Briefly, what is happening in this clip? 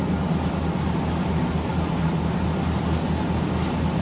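A boat's engine running steadily with a low, even throb, under a constant rush of churning wake water.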